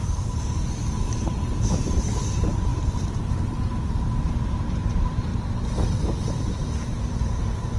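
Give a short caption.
Wind buffeting the camera's microphone, a steady low rumble.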